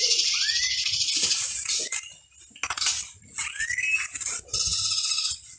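Several wild birds calling together: dense, high chattering in two long spells, with a few short rising whistled notes.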